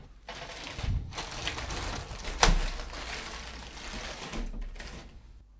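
Plastic courier mailer bag crinkling and rustling as it is handled and opened, with one sharper crack near the middle.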